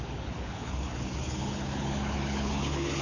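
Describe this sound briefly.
Road traffic: a motor vehicle passes close by.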